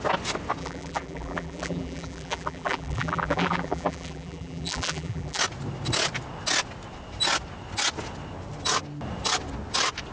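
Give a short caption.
Hand work on pine boards at a workbench: boards and hand tools being knocked and set down.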